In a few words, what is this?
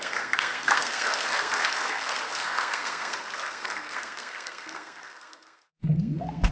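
applause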